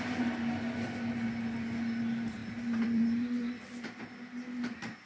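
A steady, even-pitched hum with some hiss that stops about five seconds in, then returns briefly and drops away, with a few sharp clicks near the end.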